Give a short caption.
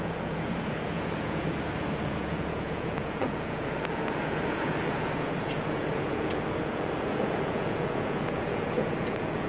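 Heavy wrecker's diesel engine running steadily under a constant hiss.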